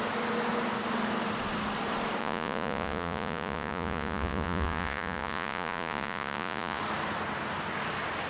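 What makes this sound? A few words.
jet airliner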